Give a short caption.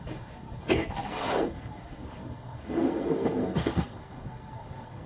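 Small objects being picked up and set down on a cabinet top: a handful of sharp knocks and light clinks, with two short scuffing sounds in between.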